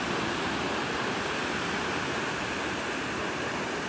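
Ocean surf breaking and washing up a beach, a steady rushing noise.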